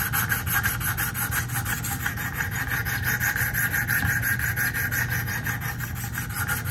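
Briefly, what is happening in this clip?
600-grit diamond stone on a Wicked Edge guided sharpener scraping back and forth along a pocket knife's steel edge in quick, even strokes. This is a marker test, checking where the stone meets the edge at 16.5 degrees.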